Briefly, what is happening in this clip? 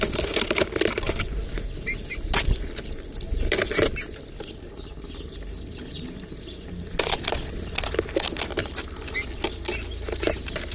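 Small birds at a plastic-bottle feeder: wings flapping as they land and take off.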